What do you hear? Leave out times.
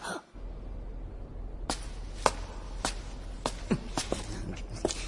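Footsteps of two people walking on a hard floor.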